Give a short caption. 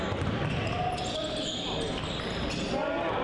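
Basketball gym sound: a ball bouncing on a hardwood court, with players' voices and shouts echoing through a large hall.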